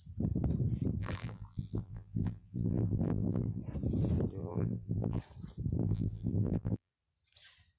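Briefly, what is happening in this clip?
Steady, high-pitched chorus of insects from the mangroves over a low rumble.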